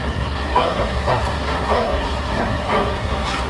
At a temporary house building made of found material by japanese artist Shinro Ohtake. The sound of a mechanic inside the building that also triggers an electric motor that scratches an amplified guitar. Also to be heard: steps on stones by visitors that walk around the building.
soundmap d - social ambiences, art places and topographic field recordings